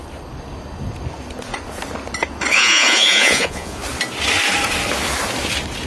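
A tool working a block of ice in two harsh scraping bursts: a loud one about a second long near the middle, then a longer, quieter one.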